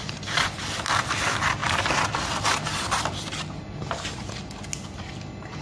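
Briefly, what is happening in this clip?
Close handling noises.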